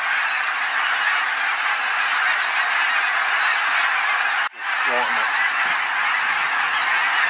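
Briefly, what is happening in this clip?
A huge flock of lesser snow geese calling overhead all at once: a dense, unbroken din of many overlapping high calls.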